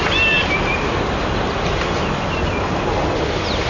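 Steady outdoor wind noise, with a songbird's whistled call about half a second in and a few faint high chirps near the end.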